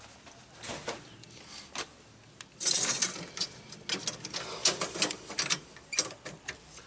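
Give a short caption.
Irregular clicks, taps and scrapes of hand tools and metal parts being worked inside an open electrical meter base and breaker panel, with a couple of louder bursts of rustling noise.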